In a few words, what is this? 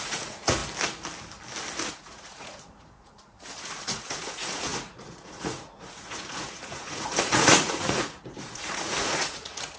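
plastic bag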